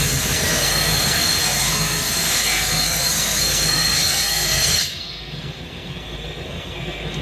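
Table saw ripping a sheet of quarter-inch plywood, the blade's loud cutting noise over the steady hum of the saw motor. The cut ends about four and a half seconds in, and the saw then runs on freely.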